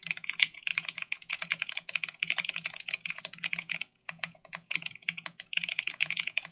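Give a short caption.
Fast typing on a small mechanical keyboard.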